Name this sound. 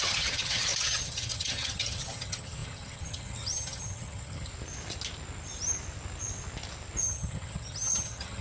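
rustling leaves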